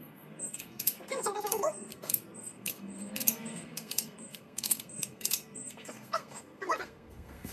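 Ratchet wrench clicking as it tightens cylinder head nuts on an air-cooled VW flat-four, a quick run of metal clicks that stops about a second before the end. Two brief wavering whines come through, one about a second in and one near the end.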